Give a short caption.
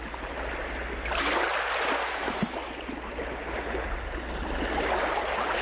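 Sea waves washing onto the shore.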